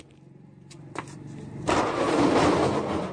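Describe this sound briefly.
Shop's metal rolling shutter being pushed open: a few light clicks.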